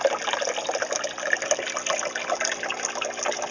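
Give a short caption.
Water pouring and splashing steadily into a pond, with a continuous trickling rush and a faint low hum underneath.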